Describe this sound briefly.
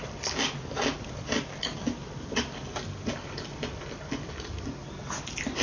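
A person chewing a sushi roll close to the microphone.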